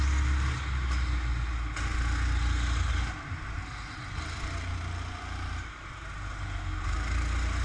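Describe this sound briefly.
Go-kart engine running at speed, its pitch rising and falling as it is throttled through the corners, over a steady low rumble.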